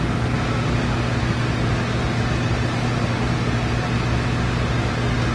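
Room air conditioner running: a steady low hum under an even fan rush, unchanging throughout.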